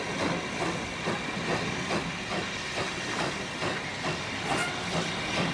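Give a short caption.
Hudswell Clarke 0-6-0T tank locomotive pulling away with its train. Steam hisses steadily and the exhaust beats come at a regular rhythm.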